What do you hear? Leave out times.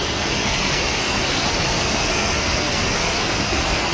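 Creek water rushing over a rocky streambed below a stepped waterfall: a steady, even rush of flowing water.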